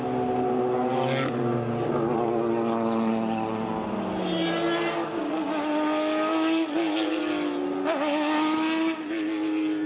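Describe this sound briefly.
Several racing car engines running together at fairly steady revs, their notes overlapping.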